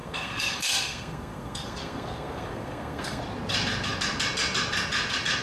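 Steel nuts and bolts on a trailer tongue being handled and threaded on by hand: a sharp metal clink just under half a second in, then a quick run of light metallic ticks in the second half as the nuts are spun down the bolt threads.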